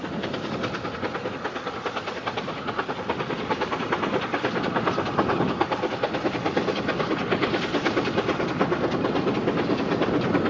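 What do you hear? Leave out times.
C2-class narrow-gauge steam locomotive running with its train of small wagons, a continuous working rumble and rattle on the rails.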